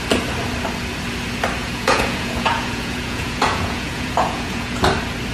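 Metal spoon clinking and scraping against a stainless steel saucepan while stirring mashed potatoes: about nine separate clinks, irregularly spaced, the loudest a little past one and a half seconds in, some ringing briefly.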